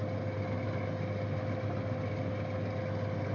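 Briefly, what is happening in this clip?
LOVOL combine harvester running while harvesting: a steady engine drone with a constant high whine above it, unchanging throughout.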